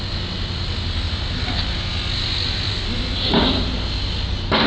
椰油村, Koto island - Small tribes
Small tribes, Traffic Sound, Yang calls
Taitung County, Taiwan, October 2014